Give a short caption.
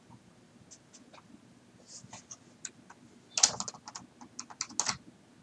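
Typing on a computer keyboard.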